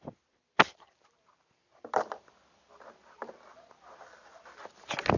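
A dog running on the lawn right by the camera: its paws thud and scuff in the grass. There are sharp knocks, one about half a second in, and a heavier low thump a little before the end.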